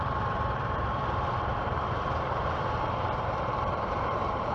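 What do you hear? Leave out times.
Diesel locomotives pushing a wedge snowplow through snow drifts.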